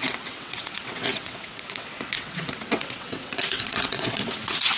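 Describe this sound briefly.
Origami paper rustling and crinkling as it is folded and creased by hand: scattered faint crackles and scrapes.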